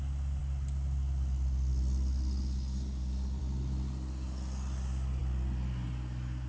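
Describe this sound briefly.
Bobcat S175 skid-steer loader's diesel engine running under load as it works its bucket, its drone swelling and easing.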